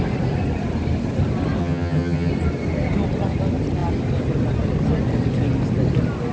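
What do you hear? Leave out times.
Busy outdoor pedestrian-street ambience: a steady low rumble with the chatter of passers-by mixed in.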